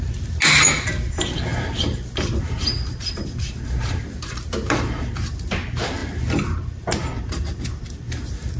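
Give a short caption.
Small metal clicks and clinks of a hex key working set screws out of a Cub Cadet's mechanical PTO hub: scattered light taps with a handful of sharper clinks, over a faint low hum.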